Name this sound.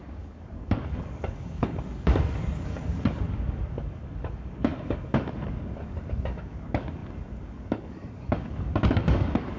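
fireworks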